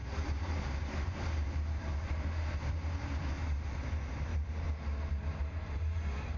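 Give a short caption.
Ski-Doo snowmobile's Rotax engine running under way across snow.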